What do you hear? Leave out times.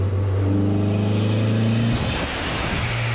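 Gen 4 Toyota 3S-GTE turbocharged four-cylinder engine revving.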